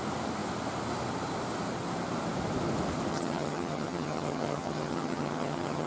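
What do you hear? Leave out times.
Steady rushing noise of turbulent water below the dam, even and unbroken throughout.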